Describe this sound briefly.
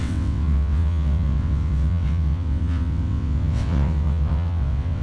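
Caterpillar excavator's diesel engine running steadily, with a few sharp clicks.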